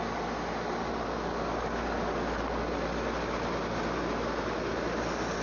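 Outdoor air-conditioner condensing unit running close up: the steady rush of its condenser fan over a low compressor hum. About four and a half seconds in, a faint high whistle joins it.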